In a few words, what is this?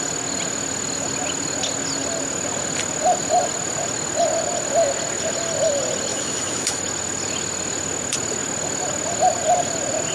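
animal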